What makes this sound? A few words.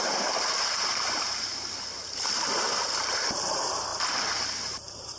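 waves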